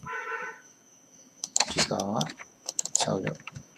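Computer keyboard and mouse clicks, several sharp separate taps while a SketchUp model is being edited, with people talking. A short steady buzzing tone sounds near the start.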